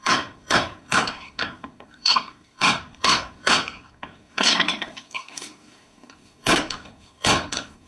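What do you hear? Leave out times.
Hand hammer striking a steel drift to open the hot eye of a railroad-spike tomahawk head.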